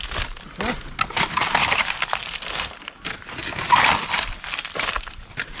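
Shovel blades scraping and digging into stony earth and gravel: irregular crunches and scrapes with sharp clinks of metal on stone, the loudest strike about four seconds in.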